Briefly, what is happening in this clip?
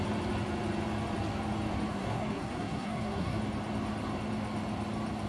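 Leblond Regal Servo Shift engine lathe spindle coasting down.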